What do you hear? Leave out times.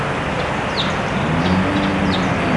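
Outdoor ambience: many short bird chirps and calls over a steady hiss and low hum.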